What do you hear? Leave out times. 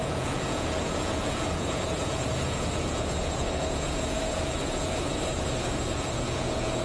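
Loud, steady running noise of a ship's engine-room machinery: a deep rumble under a broad roar, with several high steady whines layered on top.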